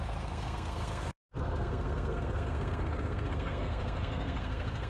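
Engine running steadily with a low rumble. It cuts out completely for a moment about one and a half seconds in, then carries on.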